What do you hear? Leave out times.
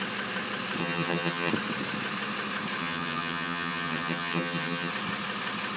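Large truck's engine idling steadily, with a few separate sharp knocks and clanks now and then.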